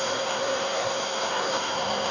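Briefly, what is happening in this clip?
Vacuum cleaner running steadily with a constant whine, its metal wand's nozzle sucking at a cat's fur and paws.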